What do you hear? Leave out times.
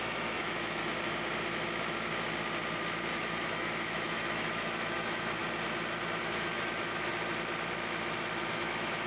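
John Deere 4066R compact tractor's diesel engine running steadily while its front loader hydraulics lower the raised work basket.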